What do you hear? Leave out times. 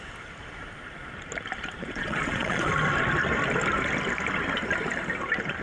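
A scuba diver's regulator breathing, heard underwater: a short hiss of each inhale through the demand valve.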